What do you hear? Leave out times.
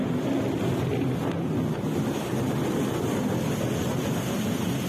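Steady rushing of heavy rain and muddy floodwater pouring down a flooded lane.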